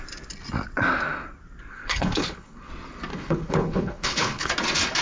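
Irregular knocks, clicks and rattles of air-conditioner parts and wiring being handled and pulled apart by hand, with rustling in between.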